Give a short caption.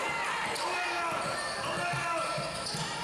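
Basketball game sounds in an echoing gym: many short squeaks of sneakers on a hardwood court, and a basketball being dribbled, with players' and coaches' voices calling out.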